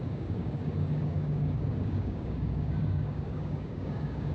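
Tugboat under way, its engines giving a steady low drone over the rushing, churning propeller wash.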